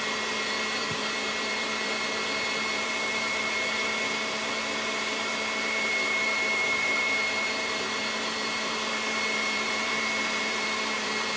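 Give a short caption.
KitchenAid tilt-head stand mixer running at a steady speed, its electric motor whining evenly as the wire whip beats egg whites into boiled frosting.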